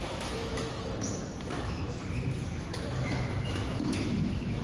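Sneakers squeaking in short chirps with scattered thumps and knocks on an echoing indoor court, as during active play.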